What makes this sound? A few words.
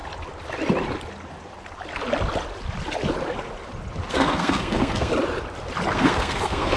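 paddle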